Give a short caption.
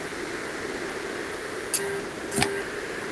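Low, steady background hiss from an open microphone.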